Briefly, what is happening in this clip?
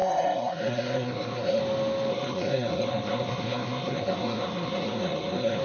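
WAP-7 electric locomotive moving slowly, its blowers running as a steady whine over a broad rushing hum.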